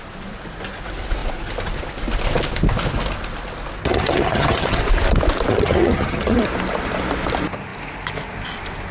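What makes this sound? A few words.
pigeon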